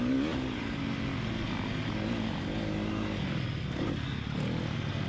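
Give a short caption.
Sherco off-road motorcycle engine heard from onboard while riding, its pitch climbing and dropping again and again as the throttle is opened and closed.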